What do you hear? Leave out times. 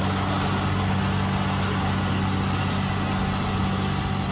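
Diesel engine of a tracked excavator working on a dredging pontoon, running with a steady hum.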